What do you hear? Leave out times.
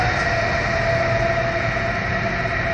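Deutsche Bahn electric locomotive moving away.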